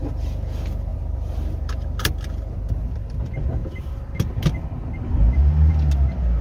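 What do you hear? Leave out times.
Car driving in the rain.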